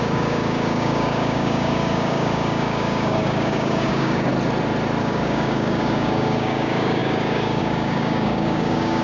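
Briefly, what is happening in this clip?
A few clicks and knocks.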